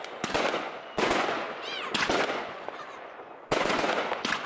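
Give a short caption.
Fireworks going off.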